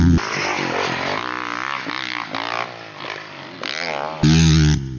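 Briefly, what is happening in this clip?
2018 Honda CRF450R's single-cylinder four-stroke engine revving hard and falling off over and over as the bike is ridden on a motocross track. The sound changes abruptly several times, with thinner, quieter stretches where the bike is farther off.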